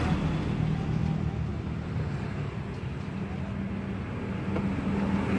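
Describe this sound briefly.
Road traffic passing a roadside food stall.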